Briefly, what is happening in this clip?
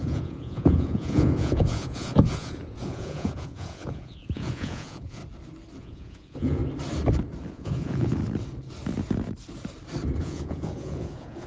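Irregular rubbing and rustling of wiping out the inside of an air handler cabinet with a rag or towel.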